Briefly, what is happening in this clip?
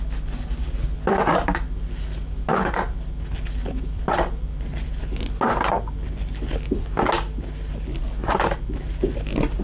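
Pokémon trading cards being slid one at a time off a small stack in a gloved hand.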